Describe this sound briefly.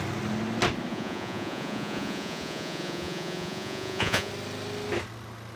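Kuppet twin-tub portable washer's spin motor spinning up a load of wet laundry in the spin basket.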